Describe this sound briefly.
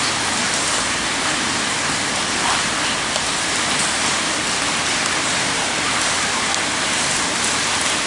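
Steady hiss with a few faint ticks.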